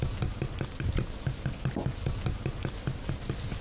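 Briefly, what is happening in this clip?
A brief sharp clatter.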